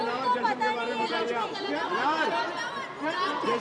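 Several voices talking over one another at once: overlapping chatter of a group of people.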